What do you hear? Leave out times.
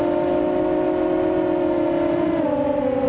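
FPV racing quadcopter's brushless motors and propellers whining, heard from the onboard camera. The pitch holds steady.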